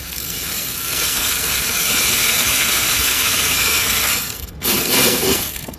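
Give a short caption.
Metal clinking and scraping of a brake caliper and its bolts being handled and fitted onto the caliper bracket.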